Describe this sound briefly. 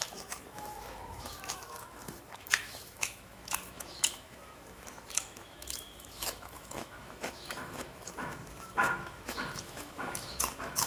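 Close-miked mouth sounds of a person chewing a hand-fed mouthful of rice and small-fish curry: wet smacking and many short crunchy clicks.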